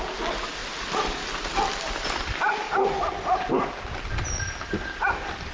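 A dog barking several short barks from about halfway in, over steady rain.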